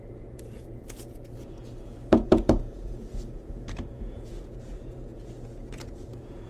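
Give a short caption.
Hands handling a stack of trading cards: light clicks and slides of card stock.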